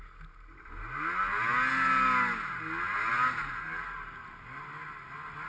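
Ski-Doo snowmobile's 600 two-stroke engine revving hard in deep powder. It climbs in pitch about a second in and holds high, dips, revs up again, then eases off to a lower, steadier pitch.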